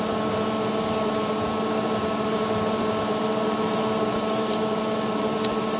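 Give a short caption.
Steady machine hum made of several held tones, with scattered faint clicks and taps from small parts being handled.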